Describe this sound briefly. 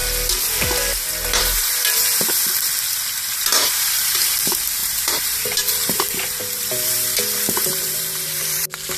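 Chicken, tomato and kamias sizzling in a steel wok, with a steady frying hiss and a metal spatula scraping and knocking against the pan now and then as the food is stirred.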